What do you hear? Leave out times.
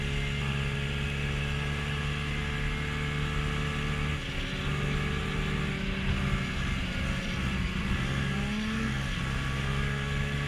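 Old snowmobile engine running at a steady cruising speed, the throttle eased off and opened again several times, with a steady hiss of the sled moving over the snow.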